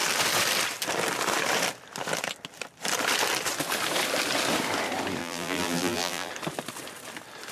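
Plastic bags and food packaging crinkling and rustling loudly as a hand rummages through them, with two short lulls about one and a half and two and a half seconds in.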